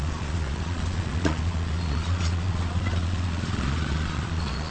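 A motor vehicle engine running steadily close by amid outdoor street noise, with one sharp click about one and a half seconds in.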